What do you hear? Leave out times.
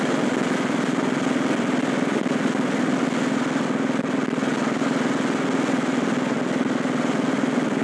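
Motorcycle engine running steadily at road speed, with wind and road noise from riding.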